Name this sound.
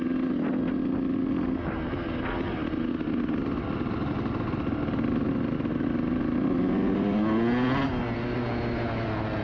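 dirt bike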